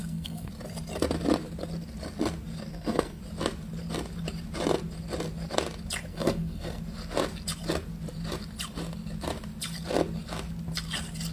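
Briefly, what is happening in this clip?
Ice cubes being bitten and chewed.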